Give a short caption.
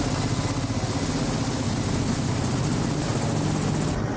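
Kamov Ka-52 attack helicopter's turboshaft engines and coaxial rotors running, a steady drone with a constant pitched tone, the sound changing abruptly several times between cut-together shots.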